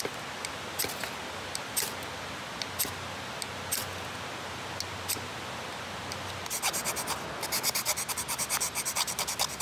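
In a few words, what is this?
knife scraping wood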